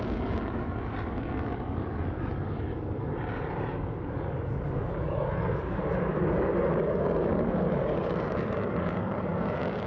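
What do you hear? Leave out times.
F-22 Raptor's twin F119 afterburning turbofans in afterburner during a demo pass.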